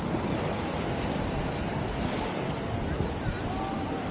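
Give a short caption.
Small surf breaking and washing up on a sandy beach, with wind on the microphone.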